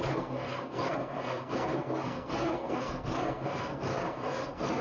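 Long, coarse-toothed handsaw crosscutting a board to rough length, in a steady rhythm of back-and-forth strokes. The saw is held fairly flat, at a low angle, while the cut is being started along the line.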